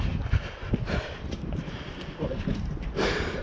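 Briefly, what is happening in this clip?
Wind and handling noise on a handheld camera's microphone, with a jacket rubbing against it, under indistinct voices. Scattered short knocks and scuffs run through it.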